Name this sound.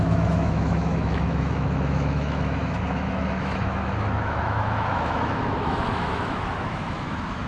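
car engine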